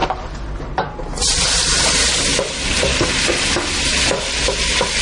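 Minced beef dropped into hot oil in a pot, sizzling from about a second in as it starts to brown on high heat. A wooden spoon scrapes it from its plastic tray at first, then knocks and scrapes the pot as it is stirred.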